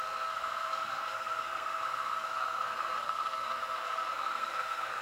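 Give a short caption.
Model train running along the layout track: a steady whir with a constant high whine.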